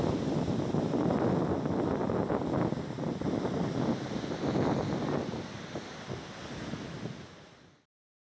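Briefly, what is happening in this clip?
Surf breaking and washing up a sandy beach, a steady hiss of waves.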